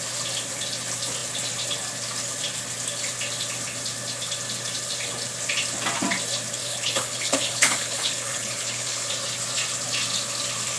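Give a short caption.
Cornmeal-coated crappie fillets frying in hot grease in a skillet: a steady sizzle.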